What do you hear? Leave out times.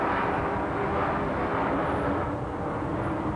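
Several racing sedans' engines running hard at speed, their pitch rising and falling as the cars accelerate, shift and pass. The sound grows brighter and louder late on.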